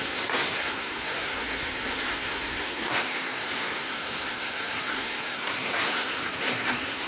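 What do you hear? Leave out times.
Chicken drumsticks sizzling in a thick ketchup-and-soy sauce in a metal frying pan.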